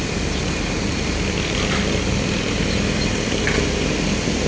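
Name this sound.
ambient noise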